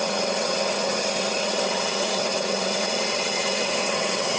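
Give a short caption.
A few soft pencil strokes.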